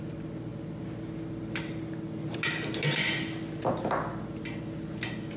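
Metal clinks and knocks from the aluminium gantry of a DIY CNC mill as it is moved along its aluminium rails on roller bearings. There are a handful of separate clicks, the loudest about halfway through, over a faint steady hum.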